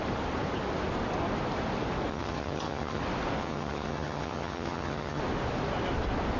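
Steady rush of wind and fast-flowing river water, with a sharp click just at the start and another about two and a half seconds in.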